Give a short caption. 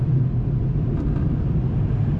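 Car wash drying blowers running, heard as a steady low rumble through the closed cabin of the SUV.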